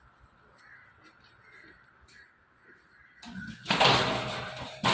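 White tiger snarling through the fence: a loud, harsh snarl starting about three and a half seconds in, then a second, sharper one just before the end. Before that there is only faint room noise.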